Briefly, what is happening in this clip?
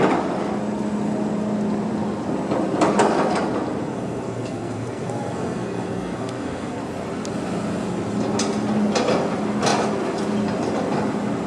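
Crawler crane's engine running steadily, with sharp metallic clanks from heavy steel plates being handled scattered through.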